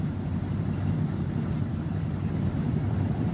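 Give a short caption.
Yellow C3 Corvette's V8 engine running steadily at low speed as the car creeps forward.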